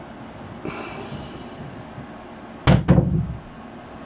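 Handling sounds as a flint point is picked up off a fleece cloth: a soft rustle about a second in, then two sharp clicks close together near three seconds in, followed by a dull thud.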